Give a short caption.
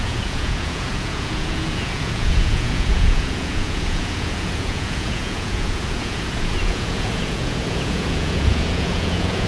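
Wind buffeting the microphone.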